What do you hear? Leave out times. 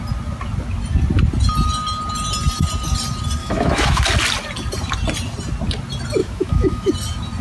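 Swimming-pool water splashing and lapping as a husky puppy paddles and climbs at the pool step.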